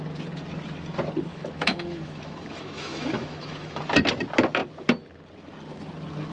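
Fishing boat's engine idling with a steady low hum. A few knocks and clatters on the boat, loudest in a quick cluster about three and a half to four and a half seconds in.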